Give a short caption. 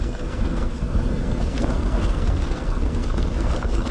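Mountain bike rolling down a rough dirt trail: knobby tyres rumbling over the ground with small rattles and clicks from the bike, and wind buffeting the camera microphone.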